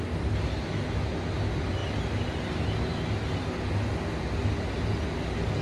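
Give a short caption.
Steady low city hum heard from high above the streets: a constant rumble with a faint droning hum over it and no single event standing out.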